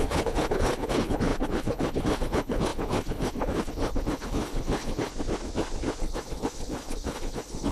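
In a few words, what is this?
chewing crisps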